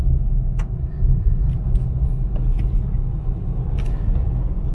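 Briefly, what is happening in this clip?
Steady low rumble of a moving car's engine and tyres heard from inside the cabin, with a few faint clicks.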